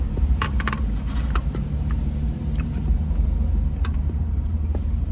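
A person chewing a soft dessert, with a scatter of small sharp clicks from the mouth and from a plastic fork and clear plastic clamshell container being handled, over a steady low rumble.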